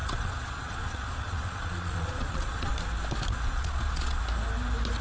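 Steady low electrical hum and hiss of the recording background, with a few sparse clicks of computer keyboard keys as code is typed slowly.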